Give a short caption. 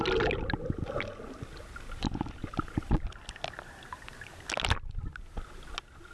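Muffled underwater sound as picked up by a submerged camera: water swishing and gurgling around it, with scattered knocks and bumps against the camera.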